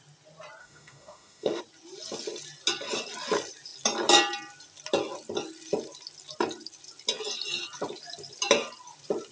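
A metal spoon stirring sliced onions frying in oil in a large metal pot: irregular scrapes and clinks against the pot starting about one and a half seconds in, over a faint steady frying hiss.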